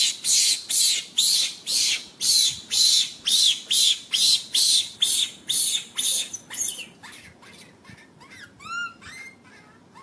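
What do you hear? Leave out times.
Animal sounds.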